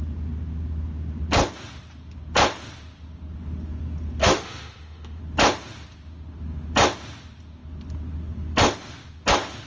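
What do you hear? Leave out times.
Twelve pistol shots fired at an indoor range, each a sharp crack with a short echo tail: a single shot.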